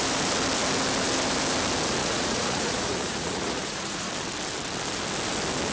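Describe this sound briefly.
Radio-controlled E-flite PT-17 Stearman model biplane heard from its own onboard camera.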